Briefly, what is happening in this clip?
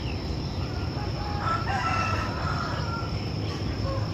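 Rooster crowing a few times.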